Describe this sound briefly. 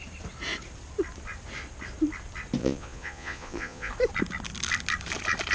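Domestic ducks quacking and chattering while dabbling their bills in a shallow water dish.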